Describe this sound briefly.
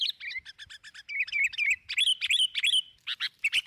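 Sooty-headed bulbuls calling almost without pause, loud: bubbly whistled phrases broken by quick chattering runs. It is a lure recording (suara pikat) played to draw wild bulbuls in.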